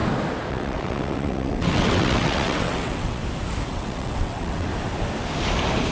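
Ocean surf breaking and washing up the sand around the angler's feet: a steady rush of whitewater that swells about one and a half seconds in and again near the end.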